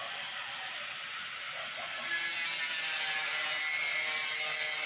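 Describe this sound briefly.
Handheld power tool running in three long bursts, with a high whine that wavers in pitch.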